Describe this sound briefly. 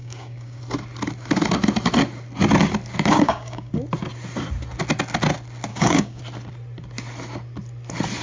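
A cardboard shipping box being pulled open by hand.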